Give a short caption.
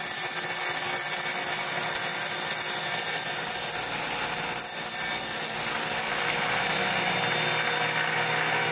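Table saw and a corded electric drill running together: the saw blade cuts the outside of a wooden bowl blank while the drill spins the blank in a jig.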